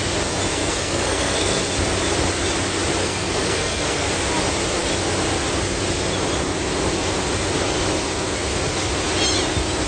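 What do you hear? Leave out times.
Steady rush of a ferry's churning wake water and wind, with the ship's engine droning underneath. A few faint, short high calls from the gulls following the wake come through now and then.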